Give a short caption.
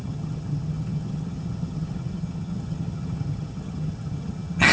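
A steady low hum.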